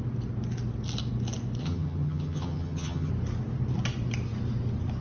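Crisp crunching and crackling of a crispy whole fish being chewed and picked apart by hand, in short irregular snaps several times a second, over a low steady hum.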